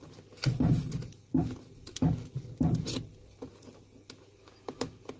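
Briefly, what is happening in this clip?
A knife cutting through the outsole stitching of a golf shoe, stitch by stitch: a run of short, sharp, irregular clicks and snaps, with a few brief pauses.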